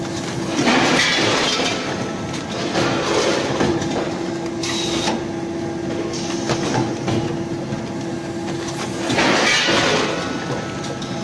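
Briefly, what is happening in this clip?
Automatic bag-opening, filling and sealing machine running through its cycle: a steady hum with clicking and clacking from its pneumatic grippers and cylinders.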